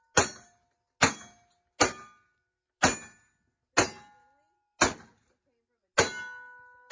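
Eight black-powder gunshots, one about every second, each followed by the brief ringing of struck steel targets.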